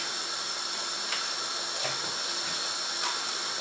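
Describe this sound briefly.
Steady hiss of a pot of soup heating toward the boil on the stove, with a few short soft clicks and taps scattered through it.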